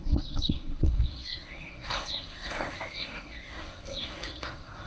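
Small birds chirping faintly, with a few dull knocks in about the first second; no engine is running.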